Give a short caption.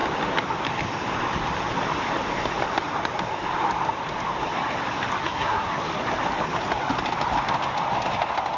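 Miniature railway train running, with a steady rumble of wheels on the track.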